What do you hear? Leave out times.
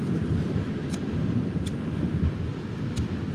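Wind buffeting the microphone, a steady low rumble.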